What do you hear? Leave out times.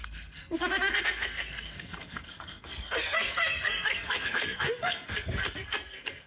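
Laughter in quick rhythmic pulses.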